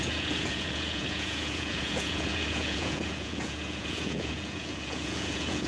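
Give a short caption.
Passenger train running along the track, heard from on board a coach: a steady rumble and low hum with wheels clattering over the rails.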